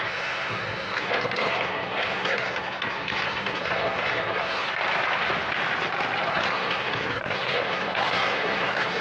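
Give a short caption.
Live rink sound of an ice hockey game: skates scraping and sticks and puck clacking in quick, irregular knocks, with voices calling out.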